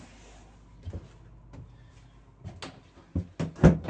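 A brief hiss, then scattered clacks and knocks that grow sharper and louder toward the end, with the loudest just before it stops. These are hard plastic fittings in a train's toilet compartment being handled.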